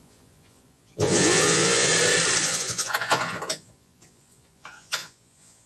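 Industrial sewing machine running a short burst of stitching. It starts loud and steady, then slows and stutters through a few stitches and stops. Two short sharp sounds follow near the end.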